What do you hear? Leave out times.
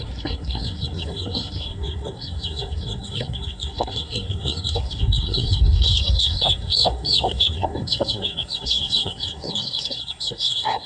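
Baby chicks peeping in rapid high chirps throughout, with the mother hen giving short low clucks among them.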